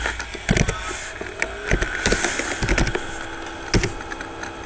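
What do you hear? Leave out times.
Computer keyboard being typed on: a few separate keystrokes.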